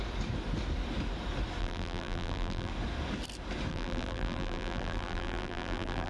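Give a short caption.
A pair of coupled Class 185 diesel multiple units running at the platform.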